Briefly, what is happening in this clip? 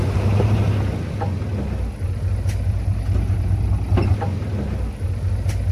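Diesel engine of heavy earthmoving equipment, a small bulldozer or dump truck, running steadily under load.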